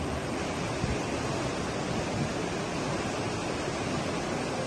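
River rapids rushing steadily over rocks, a continuous even roar of white water.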